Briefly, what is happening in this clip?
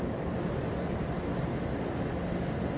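Steady rumble of a car ferry under way, a constant low engine hum under an even wash of noise.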